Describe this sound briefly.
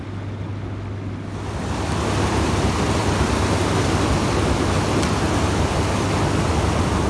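A quiet stretch with a steady low hum.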